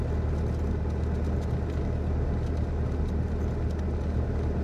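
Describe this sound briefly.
Piper Cherokee 180's four-cylinder Lycoming engine and propeller running at low power while taxiing, a steady drone heard from inside the cockpit.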